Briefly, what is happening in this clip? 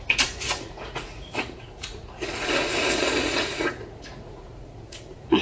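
Crab legs being cracked and broken open by hand.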